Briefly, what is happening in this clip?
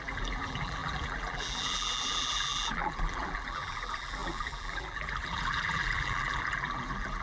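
Scuba diver's regulator breathing underwater.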